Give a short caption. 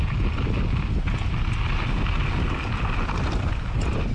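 Mountain bike descending a dirt flow trail, heard through a GoPro microphone: steady wind noise on the mic with the tyres rolling and scattered knocks and rattles from the bike.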